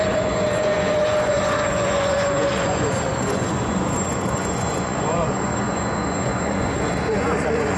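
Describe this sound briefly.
JF-17 Thunder's Klimov RD-93 turbofan running at low power through approach and touchdown.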